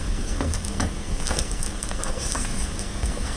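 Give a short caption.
Hands connecting and handling a laptop display panel and its display cable.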